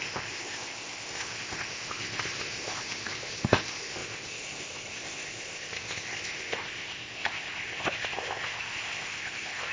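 Small waterfall and creek water running steadily over rocks, a continuous trickling rush, with one sharp click about three and a half seconds in.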